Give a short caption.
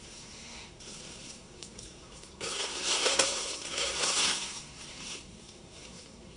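Packing paper and plastic wrap crinkling and crumpling as it is pulled off a drinking horn by hand. The rustling comes in uneven bursts.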